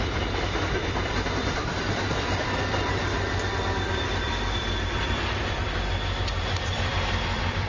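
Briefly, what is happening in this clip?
NJ Transit commuter train sounding two horn blasts.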